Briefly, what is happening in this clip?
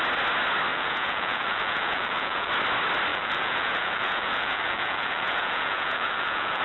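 Steady, loud wind noise from airflow over the exposed microphone of a mini camera on a Puchacz glider during its winch launch and climb: an even hiss with no engine tone in it.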